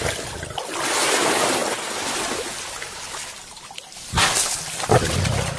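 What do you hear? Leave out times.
Growls and grunts of lions and African buffalo squaring off, several short calls sliding down in pitch, over splashing and rushing water.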